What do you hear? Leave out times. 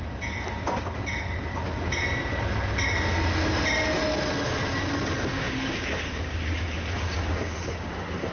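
NJ Transit P40DC diesel locomotive arriving.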